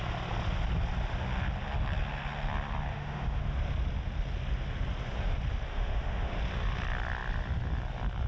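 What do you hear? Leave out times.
Piper PA-31 Chieftain's twin six-cylinder piston engines running at low power as it taxis, with a steady propeller drone.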